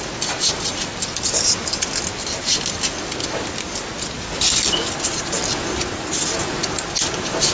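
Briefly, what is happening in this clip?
Folded paper triangle modules rustling and clicking as they are pushed into one another and slid into the rows of a 3D origami model: an irregular patter of small crisp paper sounds, busier in a few short spells.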